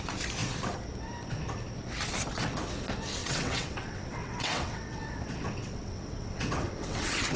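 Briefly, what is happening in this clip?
Sheets of printer paper being handled and swapped, rustling and sliding in several soft stretches.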